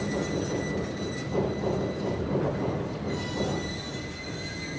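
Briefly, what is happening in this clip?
Rocket transporter railcar rolling slowly along the track.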